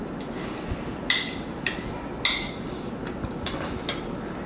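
A metal spoon clinking against a ceramic bowl of food, five sharp clinks spread across the few seconds, the two loudest ringing briefly.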